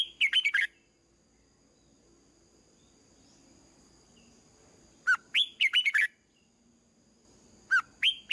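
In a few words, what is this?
bulbul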